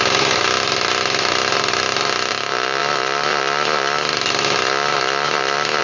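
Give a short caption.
Small two-stroke pony (starting) engine of a DT-75 crawler tractor running steadily while it cranks the main diesel, its note wavering in stretches under the cranking load.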